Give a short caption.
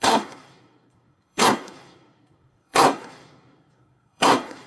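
Springfield XDM 10mm pistol firing.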